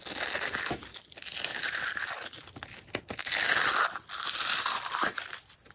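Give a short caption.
Foam-bead slime (floam) squeezed and pulled by hand, a crackling of many small clicks in uneven bursts as the beads rub and press together.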